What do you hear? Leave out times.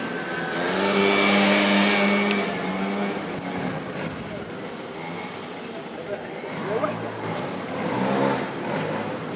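Street ambience.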